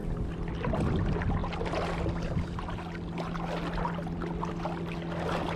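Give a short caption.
A boat's motor humming steadily at one even pitch, with irregular water sloshing and splashing over it.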